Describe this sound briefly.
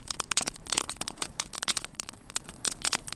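Campfire of sticks and branches crackling, with many sharp, irregular pops in quick succession.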